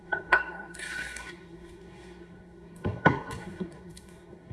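Half a cup of water poured from a glass measuring cup into a saucepan: a clink of glass with a short ring, then a brief splash of pouring. Two more knocks with a ring about three seconds in.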